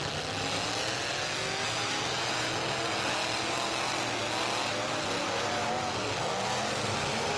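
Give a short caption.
Several demolition derby cars' engines running and revving hard together, their pitches rising and falling as the cars drive and ram each other in the dirt arena.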